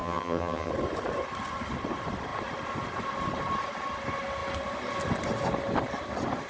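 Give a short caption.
Passenger train coach running along the track, heard from an open window: a steady running rumble and whine with irregular clacks of the wheels over rail joints.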